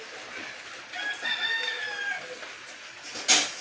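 A rooster crowing once, faintly, about a second in, one drawn-out call lasting just over a second. A sharp knock near the end.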